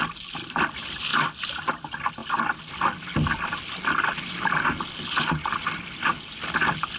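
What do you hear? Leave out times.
Choppy water slapping and splashing against a plastic kayak hull with dripping and paddle splashes as the kayak is paddled through small waves. Three dull, deep thumps stand out.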